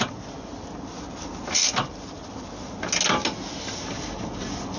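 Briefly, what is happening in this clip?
Hand work on an engine-bay pipe and its metal brackets: scattered clicks and knocks.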